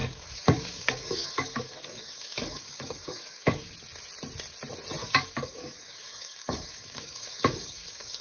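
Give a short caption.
Sliced red onion and green chillies sizzling in hot oil in a pan, with a wooden spoon stirring and knocking against the pan again and again.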